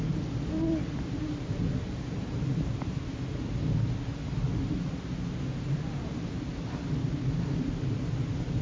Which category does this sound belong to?
Soundscapes > Nature